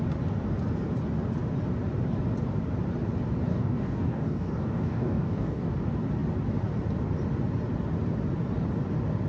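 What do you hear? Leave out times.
Steady cabin noise of a Boeing 777-300 in cruise flight: an even, deep rumble of its Pratt & Whitney PW4098 engines and the air rushing past the fuselage.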